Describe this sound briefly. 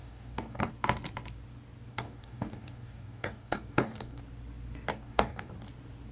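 Irregular small metallic clicks and ticks, some in quick runs, as a precision screwdriver drives the pentalobe screws back into a MacBook Air 2020's aluminium bottom cover. A steady low hum runs underneath.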